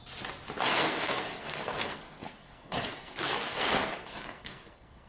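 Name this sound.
handling noise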